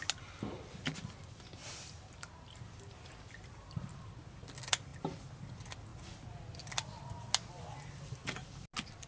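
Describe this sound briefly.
Kitchen scissors snipping the shells and feelers of fresh whole prawns.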